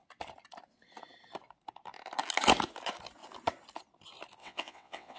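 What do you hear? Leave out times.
Small cardboard diecast-car box being opened by hand: card flaps rustling and tearing in irregular bursts.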